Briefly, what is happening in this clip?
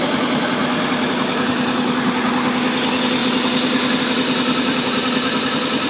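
Aquatic weed harvester's engine running steadily, with a constant low hum under a mechanical clatter.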